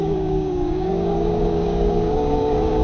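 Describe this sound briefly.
Brushless motors and 5-inch propellers of a 250-size FPV racing quadcopter, recorded by the action camera on board: a steady buzzing whine of several close tones that rise and fall together as the throttle changes, over a low rumble.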